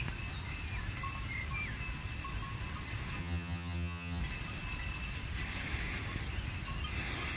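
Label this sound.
cricket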